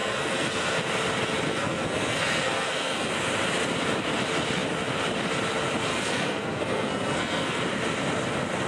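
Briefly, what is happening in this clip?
Claas combine harvester running while harvesting.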